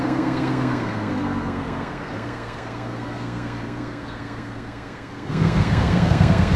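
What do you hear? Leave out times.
Sports car engines accelerating and driving by on a street. Each engine note climbs and falls several times.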